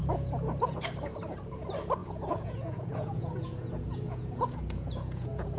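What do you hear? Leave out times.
Chickens clucking.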